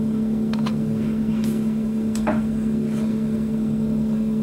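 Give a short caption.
Steady electric hum of a kitchen appliance's motor.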